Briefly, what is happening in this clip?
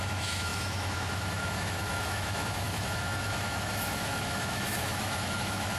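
Ferromex diesel-electric freight locomotives passing close by in a consist, their engines running with a steady low drone. A thin, steady high whine runs over it.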